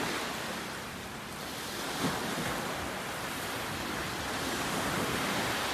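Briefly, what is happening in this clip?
Ocean surf.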